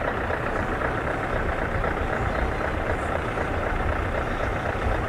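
Heavy diesel truck engine idling, a steady low running sound that neither rises nor falls.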